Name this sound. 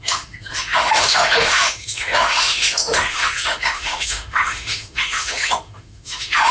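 water splashing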